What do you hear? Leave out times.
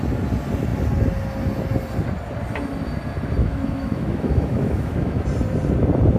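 Caterpillar E120B hydraulic excavator running under load as it digs soil and dumps it into a dump truck. The engine drones and surges with each dig and swing.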